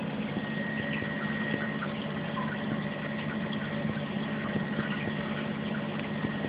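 Aquarium water trickling and bubbling with small irregular ticks, over the steady low hum of the tank's pump.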